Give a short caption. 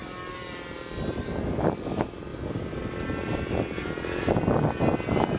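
Radio-controlled model airplane in flight, its motor and propeller whine sliding up and down in pitch as it passes, with gusts of wind buffeting the microphone.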